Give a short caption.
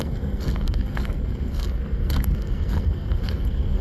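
Steady low rumble of a car driving: engine and road noise.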